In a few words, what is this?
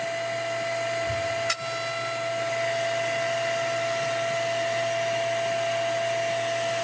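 router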